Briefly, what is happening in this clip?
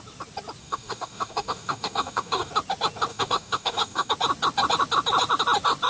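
Chukar partridge calling.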